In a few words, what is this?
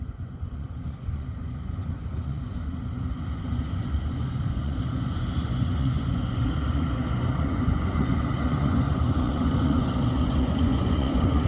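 freight train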